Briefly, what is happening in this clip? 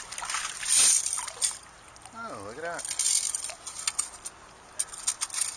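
Long-handled metal sand scoop worked into the bay bottom and lifted out, water sloshing and draining through its mesh.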